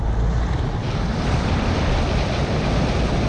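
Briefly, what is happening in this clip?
Wind rushing over a bonnet-mounted camera's microphone while a car drives along, over a steady low engine and tyre rumble.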